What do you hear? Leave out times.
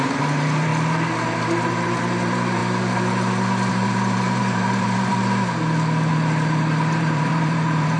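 Pampered Chef Deluxe Cooking Blender running its smoothie program, crushing ice and fresh peaches in wine and soda.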